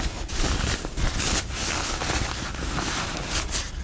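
Close-miked handling of a Samyang 24mm f/1.4 manual-focus camera lens: soft irregular taps, clicks and light scratching, with a couple of sharper ticks about a second in and again half a second later.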